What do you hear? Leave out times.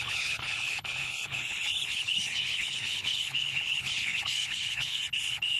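White-throated kingfisher nestlings begging: a steady, high-pitched chorus of rapid squealing calls that runs on without a break.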